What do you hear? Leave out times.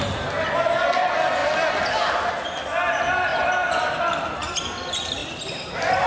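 Basketball dribbled on a hardwood gym floor, with a crowd chanting in long held calls that echo in the hall.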